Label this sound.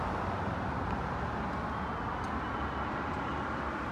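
traffic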